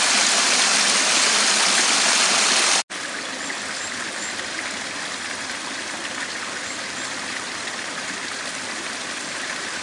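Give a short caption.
Small forest brook running over its bed: a steady rushing noise.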